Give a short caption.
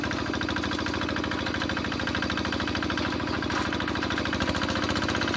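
A two-wheel walking tractor's single-cylinder diesel engine running steadily under load as its cage wheels work the soil.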